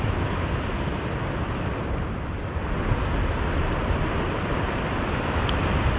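Steady low rumble and hiss of wind and sea on an exposed cliff top, with a few faint ticks about four to six seconds in.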